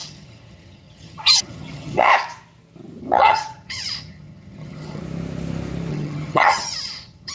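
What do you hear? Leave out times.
Small dog giving short, sharp barks and yips, about eight in all, at rats caught in a wire cage trap.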